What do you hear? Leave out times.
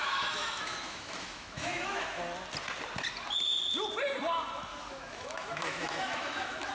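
Players' shouting voices over a futsal game, with sharp thuds of the ball being kicked and bouncing on the court, echoing in a large hall.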